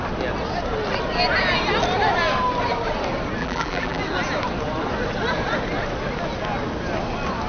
Tokyo, Uedo Park - evening picnic
big picnic in the park, people gathering all over the place, huge crowd moving around the park, grilling, eating, drinking, having fun, reflecting on blooming sakura trees - the japanese way.
北葛飾郡, 日本, 28 March 2013, ~20:00